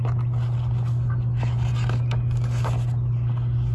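Soft paper rustling and light handling noises as the pages of a picture book are turned, over a steady low hum.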